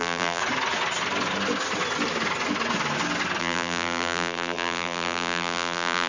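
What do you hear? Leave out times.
Massey Ferguson 275 tractor's diesel engine running steadily at close range, its level constant throughout.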